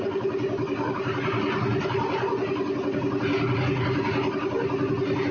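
Concrete mixer driven by a Dongfeng R175 single-cylinder diesel engine, running steadily at a constant pitch.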